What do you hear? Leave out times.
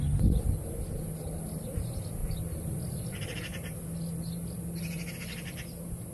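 Outdoor meadow ambience: a steady high hiss with scattered short chirps and ticks.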